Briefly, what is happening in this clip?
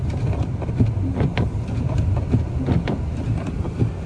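Car driving through deep snow, heard from inside the cabin: a steady low rumble with frequent irregular knocks and thumps.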